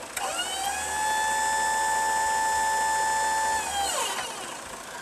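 Wood-Mizer sawmill's hydraulic pump whining: it spins up about half a second in, holds a steady high pitch, and winds down near the end.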